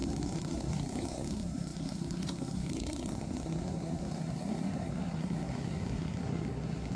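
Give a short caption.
Single-stage snowblower's small engine running steadily as it clears deep snow, dipping briefly in level a few times.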